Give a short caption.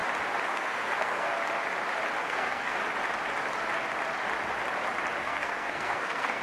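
Large audience applauding steadily, a long unbroken ovation at the close of a speech.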